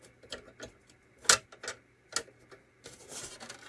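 Light clicks and taps of hard plastic as a Calico Critters grocery market playset is handled and turned around, with two sharper knocks about a second and a half and two and a half seconds in.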